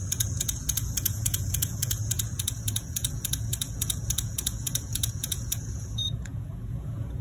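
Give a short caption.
Cordless endomotor running a rotary endodontic file in reverse reciprocating mode (150° reverse, 30° forward).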